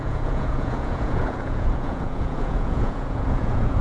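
Motorcycle riding at highway speed: a steady low engine hum under heavy wind rush on the rider's microphone.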